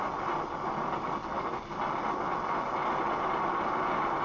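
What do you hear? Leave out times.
Oxy-acetylene gas-welding torch flame hissing steadily while steel is gas-welded with a filler rod.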